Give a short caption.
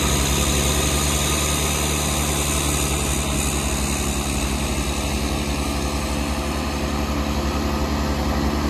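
Prinoth SW4S tracked sidewalk tractor running steadily with its front snowblower throwing snow.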